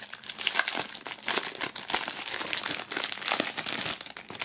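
Clear plastic foil sleeve crinkling and crackling continuously as it is opened and a hardcover notebook is slid out of it.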